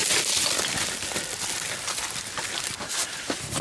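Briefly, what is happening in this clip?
Crinkling and rustling of litter being handled.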